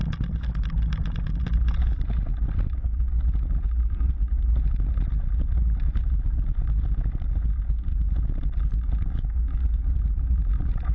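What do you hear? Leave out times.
Mountain bike rolling fast down a rocky dirt trail, with a steady low rumble of wind on the camera microphone and frequent irregular knocks and clicks from the tyres striking stones and the bike rattling.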